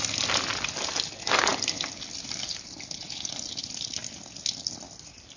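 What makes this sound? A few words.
pouring water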